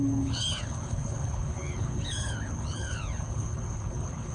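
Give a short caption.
Newborn kittens mewing: many short, high-pitched mews that rise and fall, coming in clusters.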